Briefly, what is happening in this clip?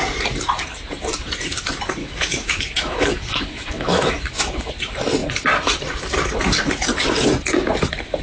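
Two people eating eggs in broth with spoons: repeated wet slurps and smacking chewing, coming in short irregular bursts, a few of them loud.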